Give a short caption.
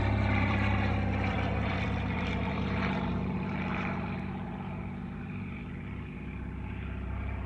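Zlín Z 526's piston engine and propeller droning as the aerobatic trainer flies its display, the pitch sliding up and down through the manoeuvres.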